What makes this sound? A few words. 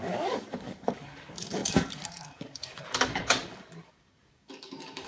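keys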